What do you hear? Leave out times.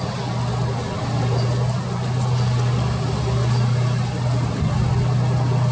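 Steady low engine rumble with a constant deep hum, holding level without clearly rising or falling.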